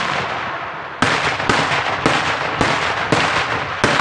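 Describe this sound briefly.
Daytime fireworks display.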